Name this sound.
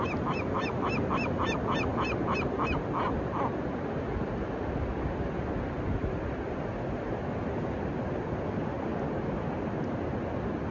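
gull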